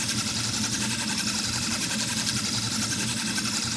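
Stepper motors of a Reach 3D printer driving the print head around a cylinder at about 200 mm/s, a steady mechanical hum. Acceleration and deceleration limits hold the head at this top speed, so the motors' pitch stays unchanged while the feed rate setting is lowered.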